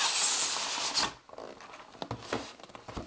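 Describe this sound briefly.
Cardboard packaging being handled: a smaller inner box is slid out of a motherboard's outer cardboard box.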